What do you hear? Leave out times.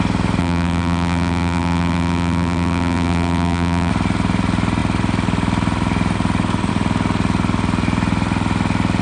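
Small gas engine on a portable circular-blade sawmill running steadily, its speed unchanging throughout.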